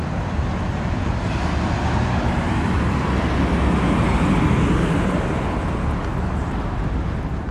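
Steady outdoor background noise, a low rumble under a hiss, that swells slightly and then fades out at the very end.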